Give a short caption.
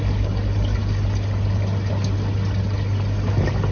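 Steady trickling, running-water noise with a low, steady hum beneath it.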